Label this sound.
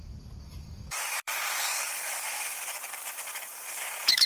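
brazing torch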